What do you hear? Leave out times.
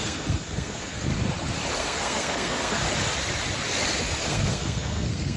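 Small sea waves washing up a sandy beach.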